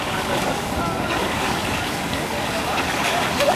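Wind rumbling on the microphone over steady outdoor ambience, with faint voices in the background.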